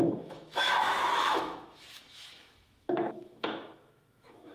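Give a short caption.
Hand plane cutting shavings along the edge of a wooden board in repeated strokes, jointing the edge square to the face.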